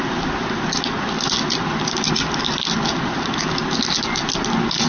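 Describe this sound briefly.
A run of short crinkling and scraping clicks as a foil-lined Maggi masala sachet is shaken and tapped out over noodles in a pan, with a metal spoon in the pan.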